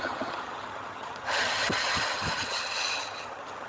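A person breathing out hard close to the microphone: a breathy rush of about two seconds, starting about one and a half seconds in, with a few soft thumps during it.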